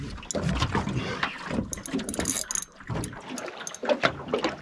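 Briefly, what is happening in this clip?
Water sloshing around a small aluminium boat, with irregular clicks and knocks.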